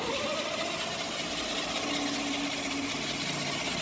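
Truck's starter motor cranking the BS3 diesel engine. It cuts in suddenly with a whine that dips and then settles to a steady pitch, with the engine not yet firing: it has drawn air into the fuel system after running out of diesel.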